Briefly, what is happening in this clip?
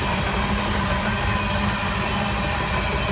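Coal cars of a long freight train rolling past: a steady rumble of steel wheels on the rails, with a steady tone running underneath.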